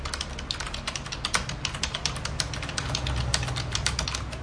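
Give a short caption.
Logitech K480 Bluetooth keyboard being typed on: a rapid, continuous patter of key clicks from its round, laptop-style chiclet keys, played as a demonstration of how the keys sound.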